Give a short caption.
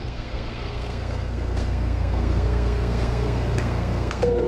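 Shop dust collector switched on, its motor and fan coming up to speed.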